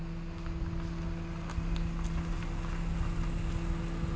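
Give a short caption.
FPV drone's motors and propellers running at a steady hover, one unchanging hum, over a low rumble of wind on the microphone.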